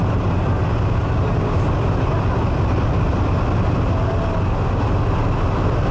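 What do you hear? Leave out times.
A vessel's engine running steadily while under way, heard aboard as a loud, unbroken low hum with a rushing noise over it.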